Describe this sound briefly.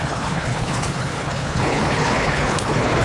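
Whole chickens deep-frying in a commercial fryer: the hot oil bubbling and sizzling steadily.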